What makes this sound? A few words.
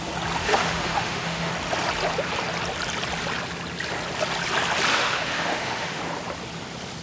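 waves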